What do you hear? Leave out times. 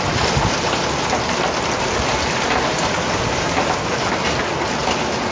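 Heavy rain falling steadily: an even hiss of rain with scattered sharp ticks of drops landing close by.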